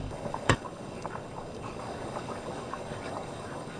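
Hot oil bubbling and crackling in a frying pan, heated for a roux (zaprška). There is one sharp knock about a second in.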